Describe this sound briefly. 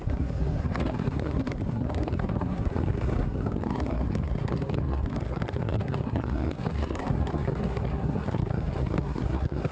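Yamaha YZF-R125's single-cylinder four-stroke engine running while the bike is ridden, with heavy wind noise buffeting the onboard camera's microphone. The engine note shifts up and down in pitch as the road speed changes.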